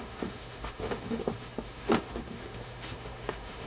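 Nylon paracord rustling and rubbing as hands thread it behind the core strands and up through the loop of a cobra weave knot. There are light irregular ticks throughout and one sharper click about two seconds in.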